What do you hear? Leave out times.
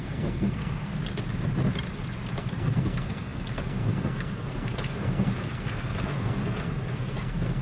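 Rain and a car driving through floodwater, heard from inside the cabin: a steady low rumble under the hiss of rain and water.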